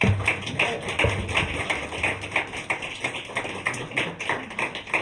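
Light applause from a small audience: a scatter of overlapping hand claps.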